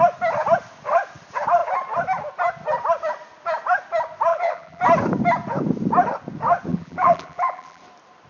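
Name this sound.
dog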